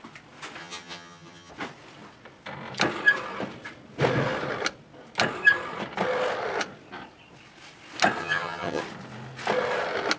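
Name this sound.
door lock actuator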